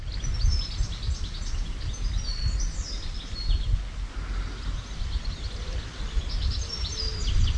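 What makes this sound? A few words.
birds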